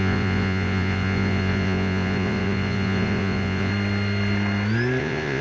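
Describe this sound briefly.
Motor and propeller of a radio-controlled Sport Cub model airplane heard from on board, a steady whining drone in flight.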